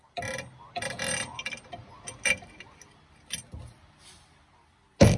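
Metallic clicks and clinks as the centre bolt and nut at the back of a truck's 30/30 spring brake chamber are worked by hand, a few separate ticks spread over the first four seconds. A loud knock about five seconds in.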